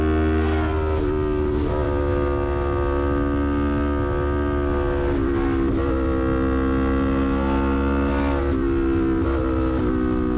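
Yamaha MT-03's 321 cc parallel-twin running hard through an SC-Project full exhaust at highway speed. The engine note climbs slowly and dips or shifts in pitch briefly about four times as the throttle is rolled off and back on.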